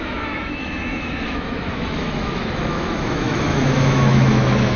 Follow the footsteps, Walking through the park, Environmental sounds, Traffic Sound, Aircraft flying through, Tourist, Clammy cloudy, Binaural recordings, Zoom H4n+ Soundman OKM II
Zhongshan District, Taipei City, Taiwan, 10 February